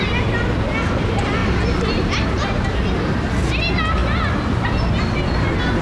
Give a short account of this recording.
Sunny winter day. Lot of people out in the parc, children playing to the left. Street traffic in the back. Microphones: MKH50/MKH30 in MS-stereo configuration in Rode Blimp, Recorder: zoom F8